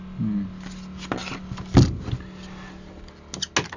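Knocks and clatter from handling a plastic-bodied water pump against wooden boards: one loud knock about two seconds in and a few sharp clicks near the end, over a steady low hum that stops soon after the knock.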